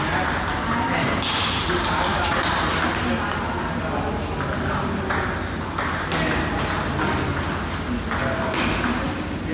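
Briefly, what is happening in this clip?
Table tennis ball clicking off paddles and the table during play, over background voices.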